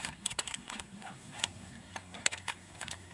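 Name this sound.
grill grate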